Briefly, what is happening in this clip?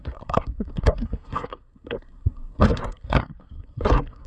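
Seawater sloshing and splashing around a waterproof action camera held at the surface as a person wades out chest- to neck-deep through surf, with muffled gurgles, thumps and irregular splashes.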